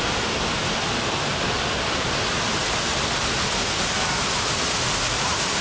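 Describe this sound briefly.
Waterfall cascading over a rock face, heard up close as a loud, steady rush of water.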